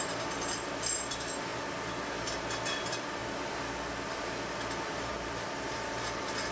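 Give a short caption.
Light metallic clinks of steel washers and nuts being handled and started onto threaded all-thread rods, coming in scattered bunches. Underneath runs a steady mechanical hum with a held tone.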